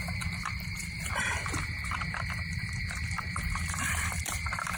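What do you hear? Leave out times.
A faint, steady, high-pitched chorus of night creatures, with scattered small clicks and rustles from hands working at a salmon's jaw on the ground.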